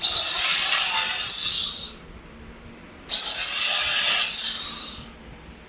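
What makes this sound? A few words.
electric drill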